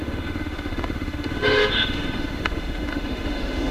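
Motorcycle engine running steadily while riding, with one short vehicle horn toot about one and a half seconds in.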